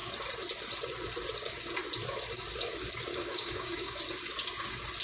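Kitchen tap running steadily into the sink.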